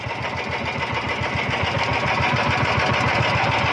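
Outrigger fishing boat's small engine running with a fast, even chugging, growing steadily louder.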